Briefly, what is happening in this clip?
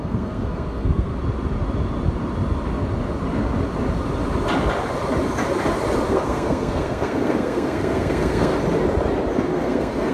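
Kawasaki R68A subway train pulling into an underground station and running past along the platform: a continuous steel-wheel-on-rail rumble with a few sharp clacks over the rail joints.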